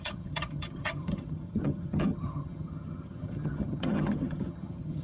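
Handling noises while draining the oil: a run of light clicks as the oil drain plug is turned out by hand, then two heavier knocks about two seconds apart, the second as the plastic drain pan is shifted under the stream of draining oil.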